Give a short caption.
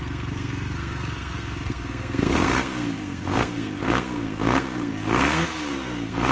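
Kawasaki KLX150's single-cylinder four-stroke engine idling through an aftermarket Norifumi slip-on muffler.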